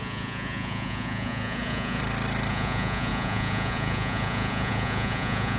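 Westinghouse iGen 2000 inverter generator's small four-stroke engine running steadily in eco mode with no load, a low even hum that grows a little louder over the first couple of seconds and then holds steady.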